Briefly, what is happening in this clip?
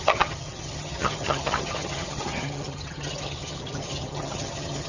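Kitchen tap running steadily as a plastic blender jar is rinsed under it, water pouring into the jar and splashing in a stainless steel sink. A few sharp knocks stand out.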